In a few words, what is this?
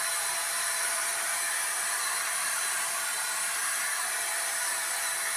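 paint sprayer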